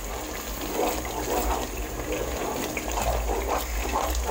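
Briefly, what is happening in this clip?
Wooden spoon stirring a tomato and coconut-milk sauce in a metal pan: the liquid sloshing, with a few light knocks of the spoon against the pan.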